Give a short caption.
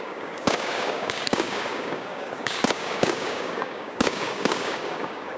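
Fireworks display: aerial shells firing and bursting in a continuous barrage, dozens of sharp bangs in quick succession with no pause.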